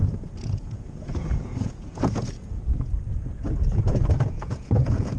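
Wind rumble on the microphone and water slapping against an inflatable boat's hull, with irregular knocks and clicks from handling gear on board, the sharpest about a third of half a second in, near the middle and about four and a half seconds in.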